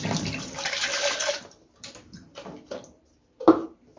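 Tap water running into a stainless steel kitchen sink while a plastic measuring jug is rinsed. The water cuts off about one and a half seconds in. A few scattered knocks and clatters follow, with one sharp knock about three and a half seconds in.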